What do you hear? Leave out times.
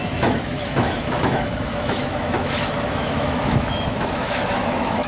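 Metal spatulas clinking and scraping on an iron griddle.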